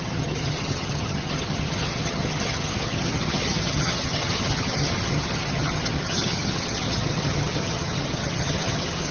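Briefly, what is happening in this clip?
Rushing water of a mountain stream and river, a steady hiss.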